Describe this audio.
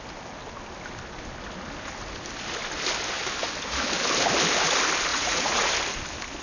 1. waves, close recording, beach, portugal
A very close recording of waves coming to the beach. I did it to get more details on the small differenc sounds waves are producing.